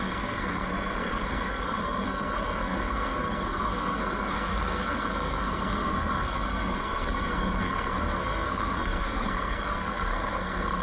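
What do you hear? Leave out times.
Motorcycle engine running steadily, without revving.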